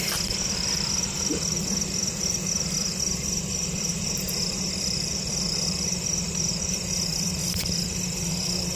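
Crickets chirping in a steady, high, pulsing trill, with a faint low hum beneath and a few light handling clicks, the sharpest about seven and a half seconds in.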